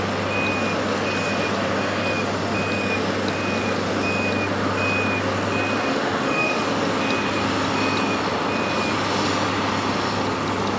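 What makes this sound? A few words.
reversing alarm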